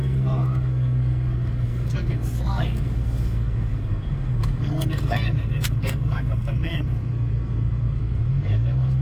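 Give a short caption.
Chevrolet Malibu engine and road noise heard inside the cabin while driving.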